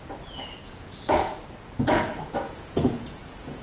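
Pliers clicking against the metal throttle linkage of a Briggs & Stratton Quantum mower engine: three sharp clicks about a second apart, each with a short ring.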